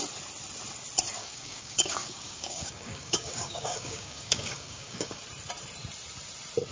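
Steel spatula scraping and clinking against a black iron kadai while stirring a thick curry, about once a second. A steady sizzle runs underneath as the curry cooks.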